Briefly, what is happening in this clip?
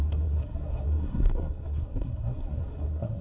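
Wind rumbling on the microphone of a bicycle-mounted camera while riding, with frequent small knocks and rattles from the bike on rough, patched pavement.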